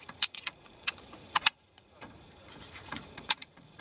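AK-74 rifle parts handled in a stripping-and-assembly drill: irregular sharp metallic clicks and clacks, with a brief hush a little under two seconds in.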